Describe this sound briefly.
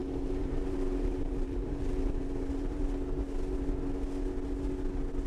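Sea-Doo personal watercraft (jet ski) running flat out at a steady cruising speed, its engine drone holding one pitch throughout over a heavy low rumble.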